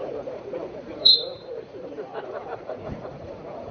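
A single short, sharp whistle blast about a second in, the referee's whistle at a lucha canaria bout, over a steady murmur of crowd chatter.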